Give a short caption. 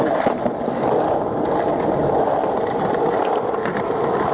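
Skateboard wheels rolling over a paved street: a steady rolling noise with a few sharp clacks along the way.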